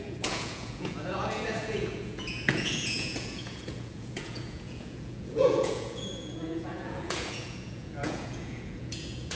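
Badminton rackets striking a shuttlecock, a few sharp hits in a reverberant gym hall, with the players' voices between the shots.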